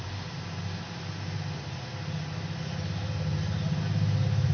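Hot air rework gun's blower running with a steady low hum, growing louder over the last couple of seconds, as it heats the solder holding a phone's charging port to desolder it.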